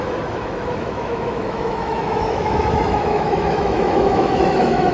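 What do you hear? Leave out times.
R160-series subway train pulling into the station.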